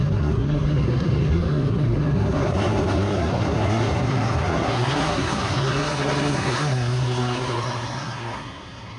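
Two drag-race cars, a 1950s Chevrolet gasser and a third-generation Camaro, running loud and steady at the start line, then launching about two seconds in. Their engine notes climb and drop several times through the gear changes, then fade as the cars run away down the strip.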